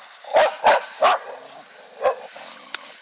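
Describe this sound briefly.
Livestock guardian dog barking repeatedly in short, sharp barks, roughly nine in all.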